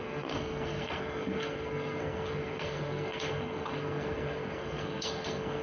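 Eating by hand from steel plates: scattered short clicks and smacks from chewing and from fingers mixing rice against the plates, about eight in all, over a steady faint hum.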